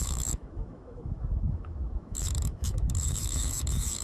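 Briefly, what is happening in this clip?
Spinning reel being cranked.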